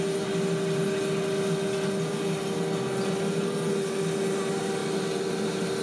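Vacuum brick-laying paving machine running steadily: a constant engine hum with several steady tones.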